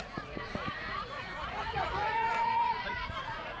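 Overlapping voices of players calling out across an ultimate frisbee field, with one longer drawn-out call in the middle. A few sharp taps come in the first second.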